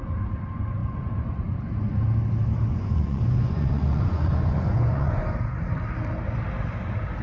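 Cars and a pickup truck driving past on the road, a low engine-and-tyre rumble swelling about one and a half seconds in and easing near the end.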